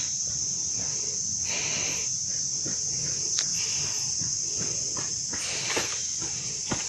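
Steady high-pitched insect chorus, an unbroken drone, with a few faint clicks scattered through it.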